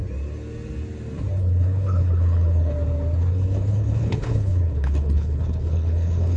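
Maruti Suzuki Wagon R's engine accelerating hard from a standing start in a drag race, heard from inside the cabin. The engine sound swells about one and a half seconds in and holds loud, with a brief dip near the middle before it picks up again.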